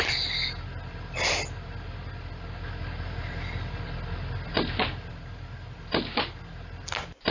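A military truck's engine runs low and steady. From about four and a half seconds in come several sharp cracks in quick succession: rifle bullets striking the truck's side window.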